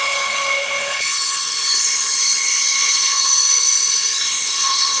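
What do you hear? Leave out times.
Small CNC router spindle whining steadily as its ball-nose bit mills a groove into plywood.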